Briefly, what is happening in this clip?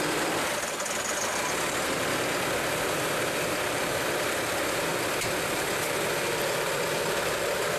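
New Holland tractor's diesel engine running steadily while the tractor stands still.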